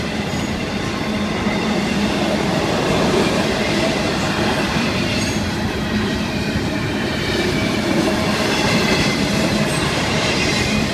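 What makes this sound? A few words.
freight train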